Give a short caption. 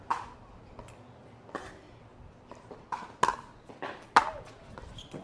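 Sharp hollow pops of pickleballs struck by paddles and bouncing on a hard court, a dozen or so at irregular intervals.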